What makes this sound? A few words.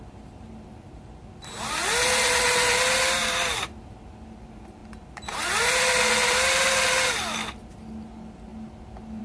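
cordless drill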